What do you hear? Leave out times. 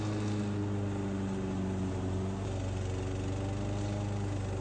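Gasoline walk-behind push mower engine running steadily close by while cutting tall, overgrown grass. Its pitch sags slightly and recovers a few times under the load.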